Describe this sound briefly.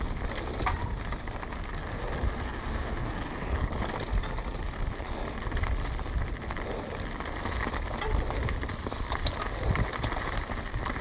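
Mountain bike rolling downhill: tyres on a rough surface and the bike rattling, with scattered sharp clicks and knocks over a steady low rumble of wind on the microphone.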